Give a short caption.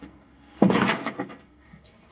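Cloth bedding being handled and spread on a floor mat.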